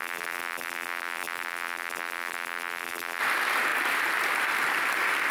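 A large audience applauding steadily, with dense and even clapping.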